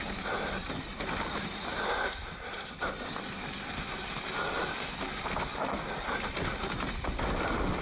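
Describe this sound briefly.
Mountain bike riding down a dirt trail: tyre noise and knocks and rattles from the bike, with wind rumbling on the microphone.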